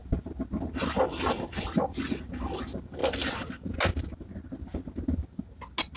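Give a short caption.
Steel spoon stirring rice into milk in a pan.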